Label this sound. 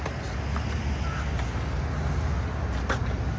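skateboard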